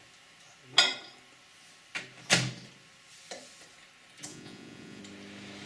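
Logik countertop microwave oven being shut and started: a few sharp knocks and clunks of the door and manual dial, then, about four and a half seconds in, the oven starts running with a steady hum.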